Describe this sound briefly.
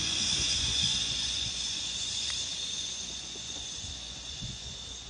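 Cars passing on a wet, slushy snow-covered road.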